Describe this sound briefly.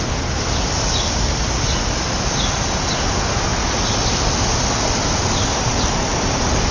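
Steady low rumble of city street noise, with a small bird chirping over it.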